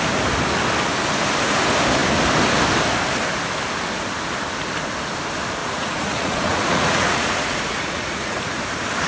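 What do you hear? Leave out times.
Ocean surf.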